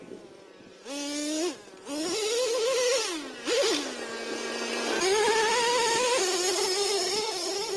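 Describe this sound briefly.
Traxxas T-Maxx RC truck's modified 3.3 two-stroke nitro engine, fitted with a drilled-out resonator pipe, running with a high-pitched buzz. It drops back to idle between short throttle blips that rise and fall in pitch.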